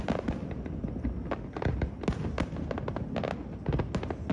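Fireworks display: sharp bangs and cracks from the shells going off in quick, uneven succession, two or three a second.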